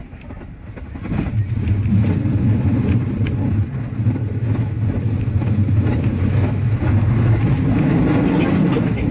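Running noise of a JR West 207 series electric train heard from the driver's cab. It swells sharply about a second in as the train pulls away, then stays loud and steady with a low hum and rapid clatter.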